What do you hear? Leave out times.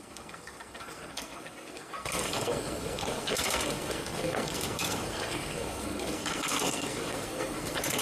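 Egg grading machinery running.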